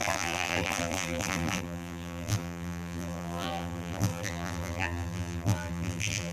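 A volleyball rally: several sharp slaps of hands and arms striking the ball, spaced irregularly through the rally, with players calling out and voices around the court.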